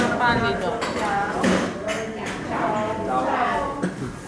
Carpiano (MI), Italy - A coffee at the bar
Taking a coffee at the bar on a Saturday morning. Church bells, old people (i vècc) speaking dialects, guests at the desk.
Carpiano Province of Milan, Italy, 20 October